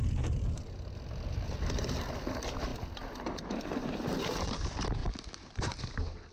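Mountain bike rolling down a steep dry dirt trail, with tyre and wind rumble on the camera microphone. About four and a half seconds in, several sharp knocks and thumps come as the rider crashes and the bike goes down, then the sound falls away.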